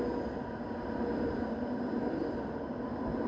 Sound effects > Vehicles
Tram passing by at moderate speed (30 kph zone) on a track embedded in asphalt. Recorded in Tampere, Finland, in December 2025 in a wet weather with mild wind. May contain slight background noises from wind, my clothes and surrounding city. Recorded using a Samsung Galaxy A52s 5G. Recorded for a university course project.